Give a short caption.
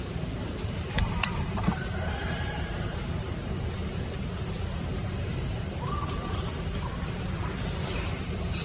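Steady high-pitched insect chorus, an unbroken drone in two high bands, with a few sharp clicks.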